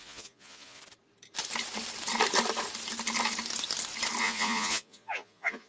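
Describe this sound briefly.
Tap water running into a basin of soapy water in two long spells. Between and after them come short squeaky rubbing sounds as wet gas-stove burner parts are scrubbed and rinsed by hand.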